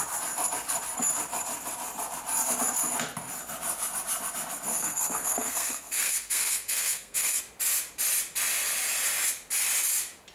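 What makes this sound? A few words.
aerosol spray can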